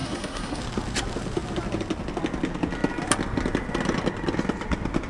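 Steady street rumble, like passing traffic, with two sharp metal clicks about half a second in and a little past the middle, as a metal skewer works egg breads on the hinged metal mold of an egg-bread machine.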